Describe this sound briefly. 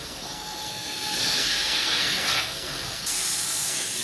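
FastCut Elite Series CNC plasma table's torch cutting metal plate.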